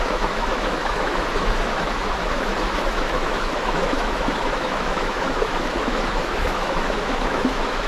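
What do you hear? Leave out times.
Flowing creek water rushing steadily over rocks.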